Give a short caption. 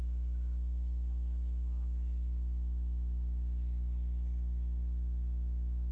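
Sound system's subwoofers putting out a very loud, steady low bass drone during sound-check tuning of the sub section.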